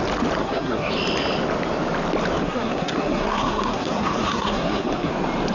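Shallow rocky river water flowing and washing close to the microphone, a steady rush, with scattered small clicks.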